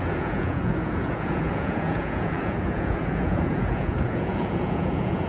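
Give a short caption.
Rubber-tyred Montreal Metro train running and coming to a stop in a station, heard from inside the car as a steady low rumble.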